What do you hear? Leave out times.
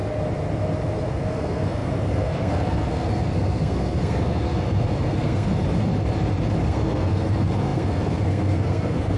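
Subway train running, heard from inside the car.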